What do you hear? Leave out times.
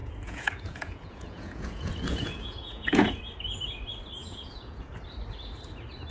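Shovel and rake working loose soil.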